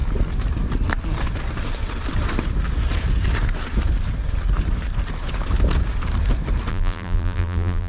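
Wind buffeting a chest-mounted action camera's microphone as a mountain bike rolls over a rough stony track, with a steady stream of small clicks, knocks and rattles from the tyres and bike.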